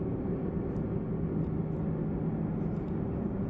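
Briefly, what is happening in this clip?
Airbus A330 cabin noise in the climb, its Rolls-Royce Trent 700 turbofans heard from a seat by the wing as a steady drone with two low hums at a constant pitch.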